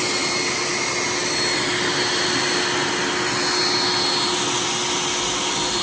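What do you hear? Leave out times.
Vacuum cleaner motor running steadily with a whining hum and hiss of air.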